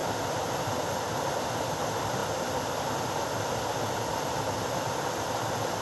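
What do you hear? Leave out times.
Small waterfall cascading over rock ledges into a pool: a steady, unbroken rush of falling water.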